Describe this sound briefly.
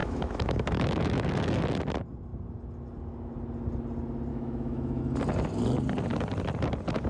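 Steady engine drone from the twin-turbo Duramax diesel NASCAR-style truck cruising alongside at road speed, heard through an open car window with wind rushing over the microphone.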